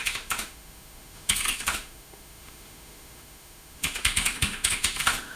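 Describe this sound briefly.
Computer keyboard typing in three quick runs of keystrokes with short pauses between.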